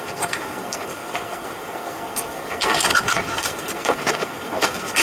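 Light clicks and a few sharper knocks of metal parts and tools being handled on a workbench, clustered in the second half. Near the end a steady hiss starts suddenly.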